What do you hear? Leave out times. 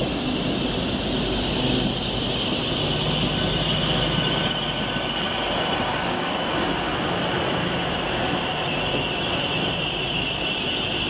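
Great Western Railway Class 800 bi-mode train running into the platform, a steady rumble of wheels on rail.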